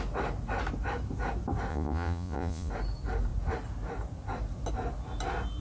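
Handling noise: a string of irregular soft clicks and brief rustles, a few each second, as a plate is held and turned by hand, over a low steady hum.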